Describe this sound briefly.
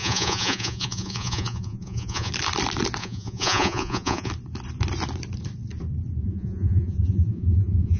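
Foil trading-card pack being torn open and its wrapper crinkled as the cards are slid out.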